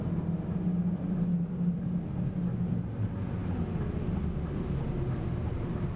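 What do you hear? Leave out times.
Scania K280UB bus's DC9 five-cylinder diesel engine running under way, its note rising and falling with road speed.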